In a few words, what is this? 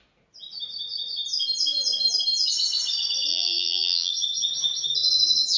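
goldfinch mule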